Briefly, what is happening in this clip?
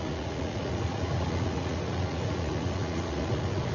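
Steady low hum of a running fan, with a few short sharp snaps scattered through as stalks of leek are broken by hand.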